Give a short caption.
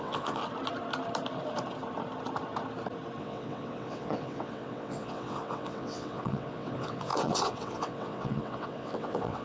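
Wooden popsicle sticks clicking and tapping against each other and the model house as they are handled and fitted into place.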